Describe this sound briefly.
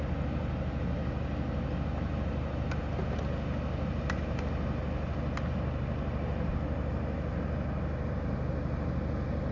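An engine running steadily, a constant low drone.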